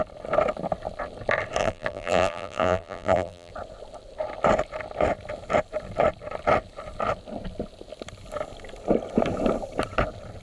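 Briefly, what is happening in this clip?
Muffled underwater sound.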